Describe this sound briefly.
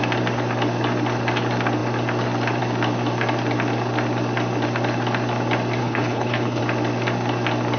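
South Bend metal lathe running steadily with a knurling tool pressed into the turning part.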